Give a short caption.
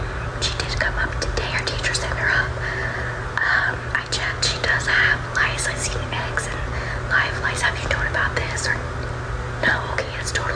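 A girl whispering close to the microphone, one long stretch of soft speech full of sharp hissing s-sounds, over a steady low hum.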